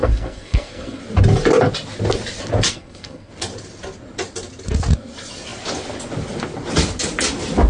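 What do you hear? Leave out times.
Irregular knocks, scrapes and soft thumps of loose soil and stones being handled and shifted.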